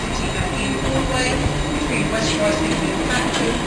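London Underground train moving slowly along a far platform, a steady running noise of wheels on rail with no sharp clanks.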